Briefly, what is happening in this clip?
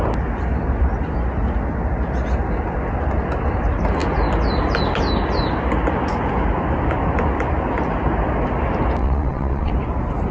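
Steady background rushing noise.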